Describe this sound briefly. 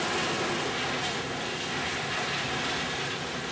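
Wood chip plant machinery running steadily: belt conveyors carrying wood chips and pouring them into a bin.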